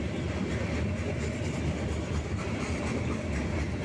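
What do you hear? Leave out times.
Freight train's gondola cars rolling past close by, steel wheels running on the rails in a steady low rumble.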